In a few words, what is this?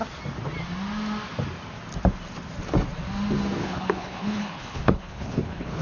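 farm animals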